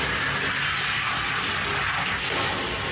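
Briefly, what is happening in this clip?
Handheld bathtub shower running, spraying water over a small dog's wet coat and into the tub, a steady hiss whose tone shifts as the spray moves.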